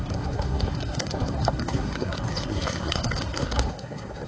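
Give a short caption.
Thick noodle soup pouring and dripping from a steel ladle back into an aluminium pot, with a few sharp clinks of the ladle against the pot, over a steady low rush.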